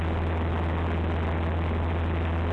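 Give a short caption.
A small aircraft's engine running steadily at cruise, heard loud from inside the cabin: a constant low hum with a rushing hiss over it that does not change.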